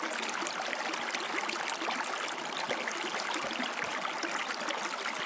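Water running and trickling over rocks in a shallow mountain creek, a steady splashing rush with many small splashes.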